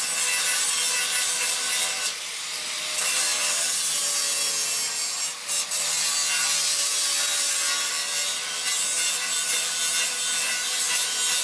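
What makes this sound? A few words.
power tool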